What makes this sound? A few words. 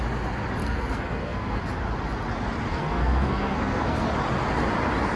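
traffic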